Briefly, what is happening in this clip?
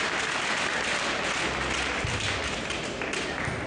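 Table tennis balls clicking off bats and tables, irregular and overlapping from play on several tables.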